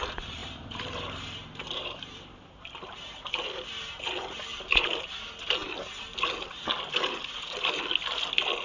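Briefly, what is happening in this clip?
Cow being milked by hand.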